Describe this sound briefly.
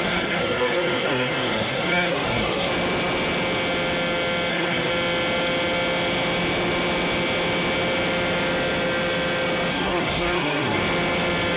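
Motor and propeller of a Dragonfly RC model plane heard from its own wing-mounted camera in flight: a loud, steady multi-toned drone with wind rush.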